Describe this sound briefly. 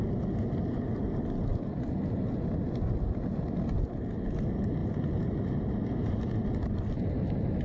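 Steady wind rush on the camera microphone mixed with bicycle tyres rolling on wet pavement during a ride.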